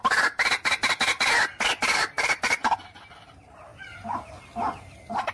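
White-breasted waterhen calling: a rapid run of loud, repeated 'ruak-ruak' calls that breaks off about two and a half seconds in. A few softer calls follow, then the rapid calling resumes near the end.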